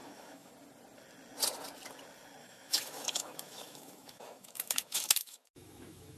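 Thick, glossy slime squeezed and pressed by hand, giving three bursts of quick crackling pops about one and a half, two and a half and four and a half seconds in. It stops suddenly near the end, and a faint steady hum follows.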